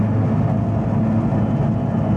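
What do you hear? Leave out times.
Sikorsky S-61N helicopter running on the ground, heard from inside the passenger cabin: its twin turboshaft engines and rotor drive make a loud, steady drone with a low hum and a thinner whine over it.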